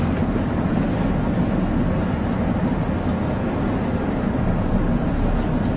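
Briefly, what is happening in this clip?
Steady engine and road noise heard inside the cab of an Iveco Eurocargo truck driving on a snow-covered road.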